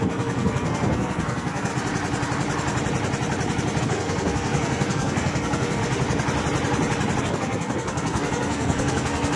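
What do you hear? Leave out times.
Small fishing boat's engine running steadily, a constant even hum with no change in speed.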